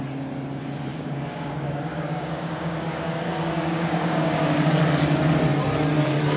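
A pack of racing pickup trucks running around the oval, the engines growing louder as the trucks come past close by about three and a half to five and a half seconds in.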